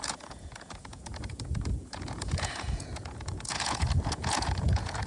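A bag of worm castings being torn open and handled: a run of small crackles and rustles, busier in the second half, over a low rumble.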